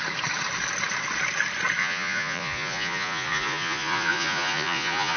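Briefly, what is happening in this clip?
Hot spring water pouring from a spout and splashing into a rock pool below, a steady rushing splash throughout.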